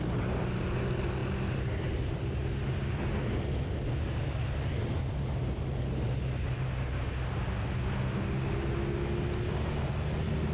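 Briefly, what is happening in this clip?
Motorcycle engine running under way at road speed with wind rush on the microphone.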